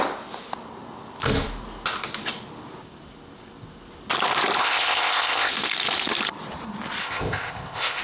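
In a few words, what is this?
frying oil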